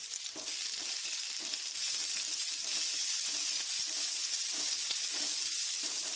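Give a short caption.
Sliced onions sizzling loudly and steadily in hot coconut oil in a metal kadai as they are stirred with a spoon.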